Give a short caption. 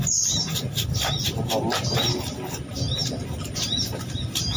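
Kitchen knife chopping on a round wooden log chopping block: an irregular run of sharp knocks. Small birds chirp again and again behind it.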